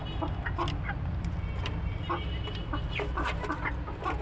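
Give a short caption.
A flock of domestic chickens clucking continuously, with groups of higher calls now and then, over a steady low hum.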